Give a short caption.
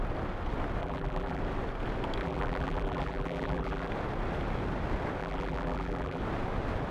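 Wind buffeting the microphone of a handlebar-mounted camera, with tyre rumble, as a bicycle rolls fast downhill.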